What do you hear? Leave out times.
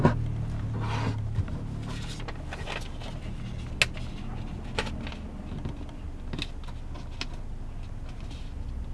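Sheet of origami paper being folded and creased by hand: crinkles, rubbing and sharp clicks as folds are pressed flat.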